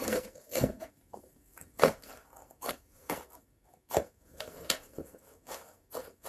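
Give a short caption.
Cardboard dragon mask being moved about and its jaw worked open and shut by hand: irregular light scrapes, rubs and taps of cardboard.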